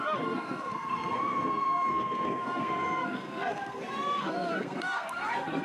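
Many voices shouting and calling at once across a soccer field, none of them clear words. A steady high tone runs beneath them for the first half and stops.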